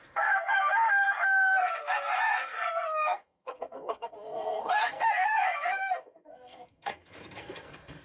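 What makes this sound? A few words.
rooster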